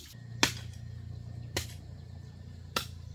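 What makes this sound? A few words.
hoe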